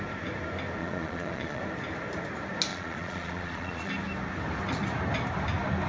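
Salzburg Festungsbahn funicular car running down its rails toward the lower station: a steady rumble that grows louder as it approaches, with a single sharp click about three seconds in.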